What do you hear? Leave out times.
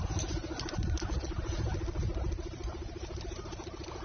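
Guinea pigs moving about in their pen.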